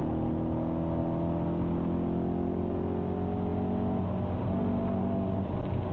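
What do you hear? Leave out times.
Car engine heard from inside the cabin under hard acceleration at highway speed.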